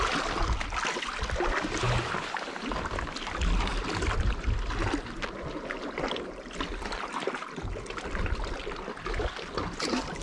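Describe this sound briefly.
Wind buffeting the microphone in uneven low gusts over sea water lapping against shore rocks, with one sharp click late on.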